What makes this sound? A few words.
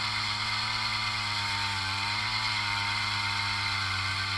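ice auger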